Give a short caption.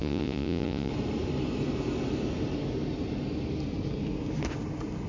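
Taxi van driving on a bumpy, hilly road, heard from inside the cabin: a steady low rumble of engine and road noise.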